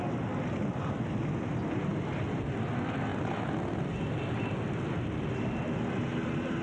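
Steady, loud din of many motorcycle engines running together in a mass ride.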